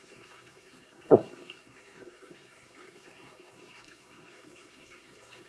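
Chopped steak patties frying in shallow oil in a stainless steel pan: a steady low sizzle with faint crackling. One brief louder sound comes about one and a half seconds in.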